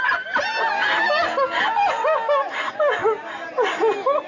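Several voices laughing and chuckling, one after another and overlapping, with bits of speech mixed in: a recorded laughter track.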